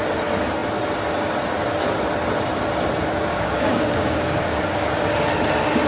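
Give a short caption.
Workshop machinery running steadily, with faint humming tones that change pitch now and then. A few sharp metal knocks stand out.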